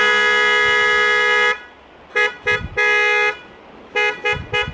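A pair of 12 V windtone horns on a motorcycle sounding with one steady pitch: a long blast, two short toots, another long blast, three quick toots, then a long blast held on.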